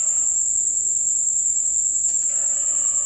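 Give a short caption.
Crickets chirping in a steady, high-pitched trill, with a few faint clicks.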